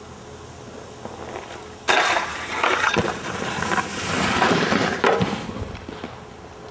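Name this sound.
snowskate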